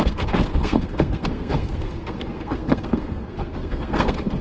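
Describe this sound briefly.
Cube Stereo 120 Race 29 full-suspension mountain bike riding down rough dirt singletrack.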